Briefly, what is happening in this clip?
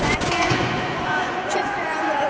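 Ice hockey play echoing in a rink: repeated sharp knocks and slams of the puck and sticks against the ice and boards, scattered through, with players and spectators shouting over them.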